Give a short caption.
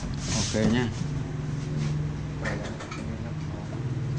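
Plastic back cover of a Samsung TV being fitted and pressed into place: handling clatter with a series of sharp plastic knocks.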